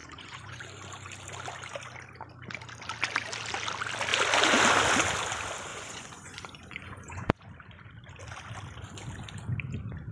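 Shallow seawater lapping and trickling at the shoreline, swelling into a louder wash about halfway through. A single sharp click comes a little later.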